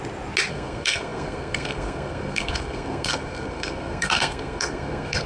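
Metal fork and spoon clinking and tapping against a ceramic plate while durian flesh is mashed and mixed into glutinous rice. The taps come irregularly, a dozen or so sharp clicks, some in quick pairs.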